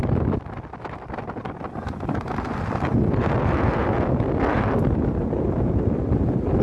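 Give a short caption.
Wind rushing over the microphone at an open window of a moving car.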